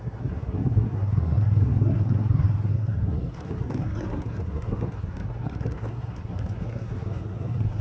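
Motorbike-drawn tuk-tuk riding along a road: a steady low engine and road rumble, with wind rushing over the microphone.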